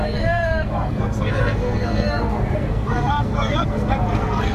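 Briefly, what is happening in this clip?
Steady low drone of a skydiving jump plane's engine and propeller heard inside the cabin in flight, with voices talking and shouting over it.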